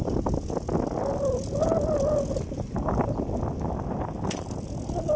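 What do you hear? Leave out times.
A bicycle rolling along an unpaved path: a steady rumble of tyres and wind on the microphone.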